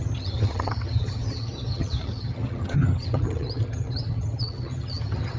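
Small birds chirping over a quiet outdoor background: short high calls, several a second. About three seconds in, one brief low voice falls in pitch, and a single soft knock comes near the end.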